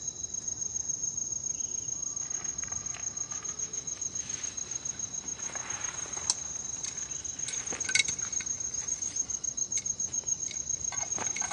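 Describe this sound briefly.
Night insects calling steadily, a high, rapidly pulsing chirr that keeps on without a break. A few faint knocks and clicks sound now and then over it.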